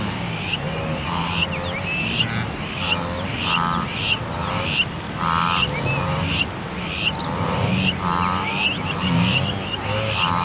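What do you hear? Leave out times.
A herd of wildebeest calling: a constant, overlapping chorus of nasal, honking grunts, many animals at once.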